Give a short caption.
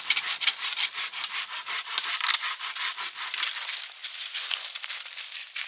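Hand saw cutting through dry dead wood for a campfire in quick, rhythmic strokes.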